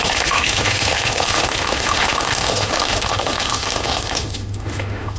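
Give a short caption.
Hot water poured from an electric kettle into a large pot over a whole chicken.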